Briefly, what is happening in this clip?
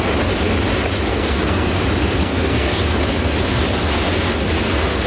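Siemens ER20 Hercules diesel locomotive's horn.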